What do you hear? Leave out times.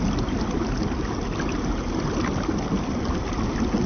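Shallow stream running steadily over rock slabs, a continuous rush of flowing water.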